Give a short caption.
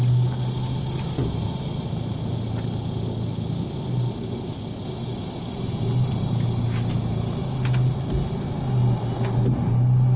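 Steady, high-pitched chorus of crickets.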